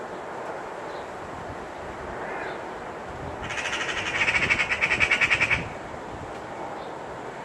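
Eurasian magpie giving its harsh chattering rattle, a rapid series of about eight notes a second lasting about two seconds, starting about four seconds in: the alarm chatter that magpies use to mob a cat.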